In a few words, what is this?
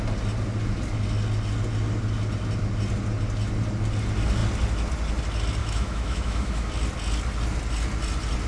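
car engine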